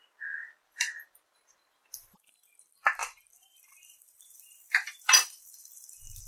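A metal spoon clinks against a stainless steel pan as butter is scraped in, one clink ringing briefly, followed by a few more sharp clicks. From about halfway a faint, high hiss begins: the butter starting to melt and sizzle in the pan over a low flame.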